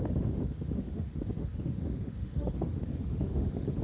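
Wind buffeting the microphone, a heavy uneven low rumble, with a few faint short scrapes of a knife blade on a branch's bark.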